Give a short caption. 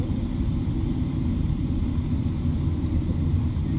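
Steady low rumble inside an airliner's passenger cabin as it rolls along the taxiway after landing: engine noise and wheels on the pavement.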